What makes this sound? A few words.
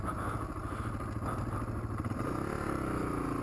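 motorcycle engine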